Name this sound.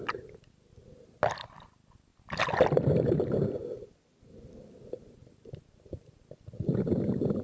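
underwater water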